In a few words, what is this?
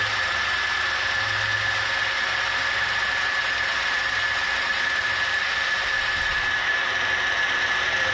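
angle grinder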